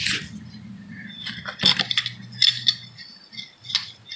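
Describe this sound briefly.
A metal blade tapping and scraping on a hard floor: a brief squeak.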